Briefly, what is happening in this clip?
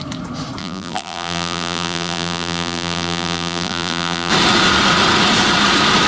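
Pillar drill running and drilling a 2.3 mm clearance hole through a small brass gland.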